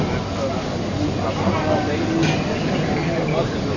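Indistinct voices of people talking in the background over a steady low hum.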